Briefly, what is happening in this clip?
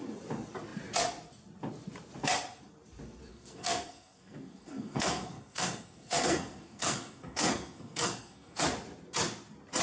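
Metal toolboxes banged as a percussion rhythm.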